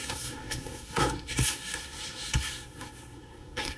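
Paper sticker sheets handled and slid across a desk: faint rustling with a few light taps, the sharpest about a second in.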